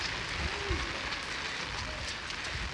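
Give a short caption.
Steady rain falling and pattering on surfaces, with many small drop hits throughout.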